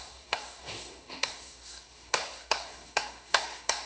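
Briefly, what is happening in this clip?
Chalk writing on a chalkboard.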